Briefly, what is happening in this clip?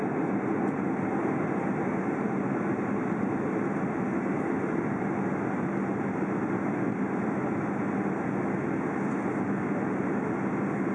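Steady cabin noise inside a Boeing 777-200 on descent: the drone of the twin-jet's engines mixed with airflow rushing past the fuselage, with a low, even hum underneath.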